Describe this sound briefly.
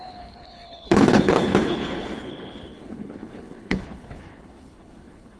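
Aerial firework shells bursting: about eight sharp bangs spread irregularly.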